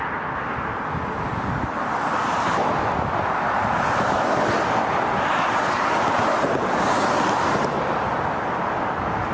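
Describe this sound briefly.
Road traffic on a dual carriageway.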